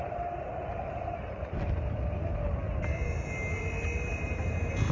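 Abra water taxi's diesel engine running under way, a steady low rumble with a wavering whine over it. A brief loud burst of noise near the end.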